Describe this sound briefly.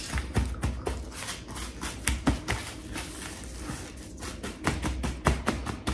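Gloved hands rubbing and pressing a salt-and-spice cure into a raw salmon fillet in a plastic container: a faint, irregular run of soft clicks, pats and rustles.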